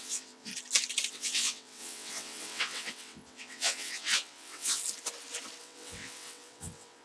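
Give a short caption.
Plastic bubble wrap being crinkled and pulled at by hand, in irregular bursts of crackling and rustling.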